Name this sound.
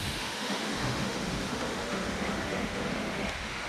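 waterfall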